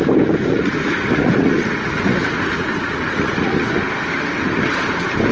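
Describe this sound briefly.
Kubota DC-105X combine harvester running while it cuts and threshes rice: a steady diesel engine and machinery drone.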